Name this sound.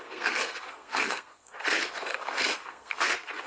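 panda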